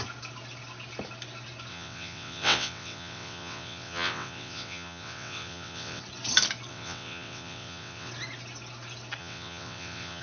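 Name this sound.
hum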